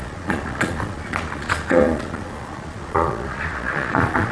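Hard plastic toy dinosaurs being handled: a string of light clicks and knocks as they are picked out of a plastic tub and set down, with one louder knock about two seconds in.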